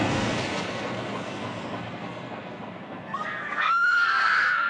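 A shotgun blast through a car windshield hits right at the start, its noise dying away slowly over a few seconds. About three and a half seconds in, a woman starts screaming: one long, high scream.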